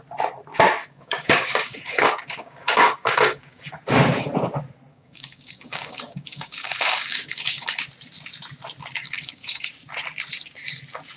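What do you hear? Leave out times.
Trading-card packs and boxes being handled: crinkling wrappers, cardboard taps and rustles in quick, irregular crackles.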